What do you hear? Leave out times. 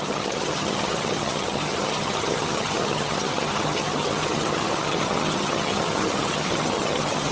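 Steady rain falling, an even hiss of many drops.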